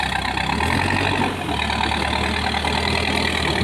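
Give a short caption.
Diesel engine of a Manitou backhoe loader running as it pushes its front bucket through brush.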